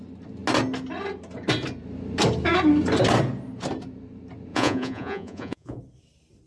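Hydraulic delimber knives on a Cat 559B log loader cycling, with several loud metal clanks over the steady running of the machine's engine and hydraulics. The sound cuts off abruptly about five and a half seconds in.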